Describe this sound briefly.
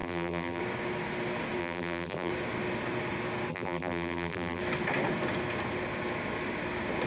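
1968 Clausing Colchester 8050 geared-head lathe spindle starting up.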